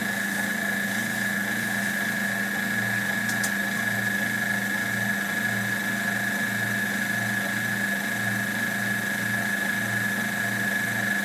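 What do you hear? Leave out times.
Stand mixer motor running steadily as its flat beater whips thick chocolate ganache in a stainless steel bowl.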